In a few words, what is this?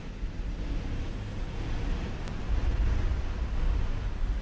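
wind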